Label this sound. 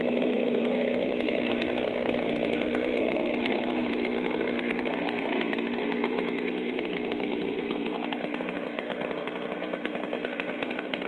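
chainsaw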